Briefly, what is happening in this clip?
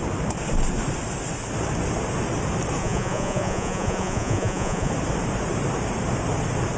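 Mountain river rushing and churning over rocks into a pool, a steady white-water roar heard close to the surface.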